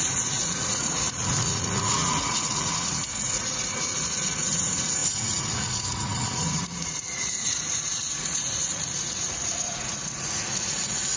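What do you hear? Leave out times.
Submerged arc welding machine laying a weld bead along a steel seam under a blanket of granular flux: a steady, unbroken hiss with the machine's running noise beneath it.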